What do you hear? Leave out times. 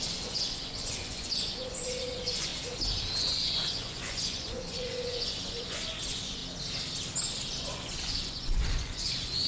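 Birds chirping and singing, fairly faint.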